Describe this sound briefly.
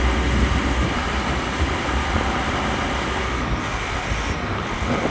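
Caterpillar hydraulic excavator's diesel engine running with a steady low rumble.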